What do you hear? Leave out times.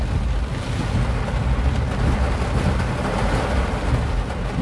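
Heavy rain pelting a car's roof and windshield, heard from inside the moving car over the low rumble of the car on the road.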